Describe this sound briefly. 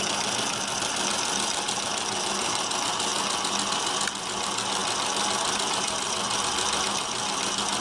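Homemade brass-and-steel single-cylinder model steam engine running steadily on steam from its small boiler, with a rapid, even chuffing and steam hiss, running really good after fine tuning.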